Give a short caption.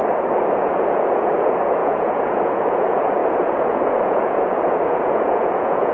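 Rushing water from a cascade or rapids: a steady, even rush with no breaks.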